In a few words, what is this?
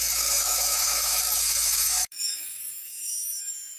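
bench grinder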